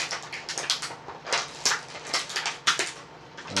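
Clear moulded plastic blister tray from a toy's packaging, crackling and crinkling irregularly as hands work it apart.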